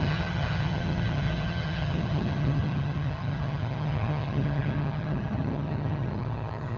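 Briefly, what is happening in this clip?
Boeing 757's twin turbofan engines at takeoff thrust: a loud, steady jet noise with a high whine.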